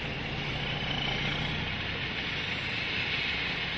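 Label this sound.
truck engine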